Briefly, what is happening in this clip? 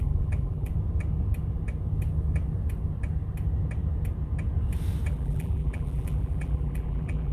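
A car's turn-signal indicator ticking at a steady, even rate inside the cabin, over the low rumble of the car idling at a stop.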